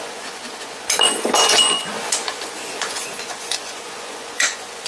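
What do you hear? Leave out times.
Light metallic clinks of a steel rule set against the faced end of a steel workpiece in a lathe chuck.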